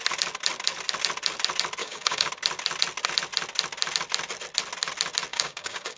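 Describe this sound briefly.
Typewriter keys clacking in quick runs of sharp clicks as text is typed out, with a few short pauses.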